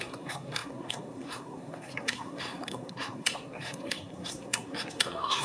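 Close-up chewing: a run of short, irregular wet clicks and squishes from someone eating chewy acorn jelly.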